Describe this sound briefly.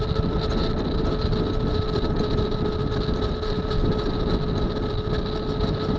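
A dual-motor 48-volt electric scooter riding along a road: wind rushing over the microphone and tyre rumble.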